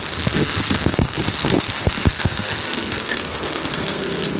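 Electric arc welding on a steel axle shaft: a steady crackling sizzle of the arc, with several sharp pops in the first half.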